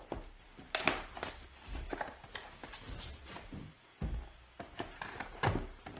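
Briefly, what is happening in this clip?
A cardboard trading-card hobby box being handled and opened by hand.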